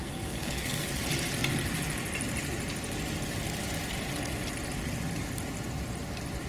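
A steady low rumble under a faint hiss, with a few small, faint ticks and rustles from a European hedgehog nosing through clover and grass as it forages. A faint, evenly pulsing high-pitched chirr runs over it.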